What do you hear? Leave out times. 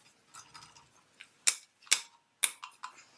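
Breaker bar and socket clinking and clicking against the Porsche Macan's front brake caliper bolts as the bolts are broken loose.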